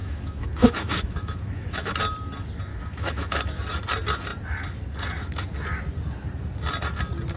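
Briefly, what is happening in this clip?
A ribbon fish being scraped against the edge of an upright iron cutting blade as it is cleaned.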